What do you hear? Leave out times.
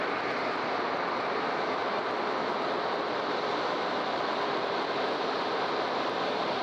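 Turbofan engines of a taxiing Embraer E190-E2 (Pratt & Whitney PW1900G geared turbofans): a steady jet rush with a held whine.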